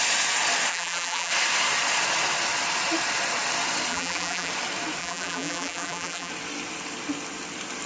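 Tamarind water is poured into hot coconut oil with fried spices. It starts sizzling at once, then slowly dies down as the liquid heats.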